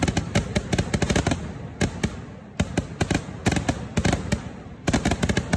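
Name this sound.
fireworks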